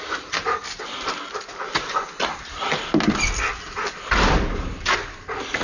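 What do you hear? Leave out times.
Bernese mountain dog panting as it walks on a leash, with many short scuffs and clicks of footsteps and handling.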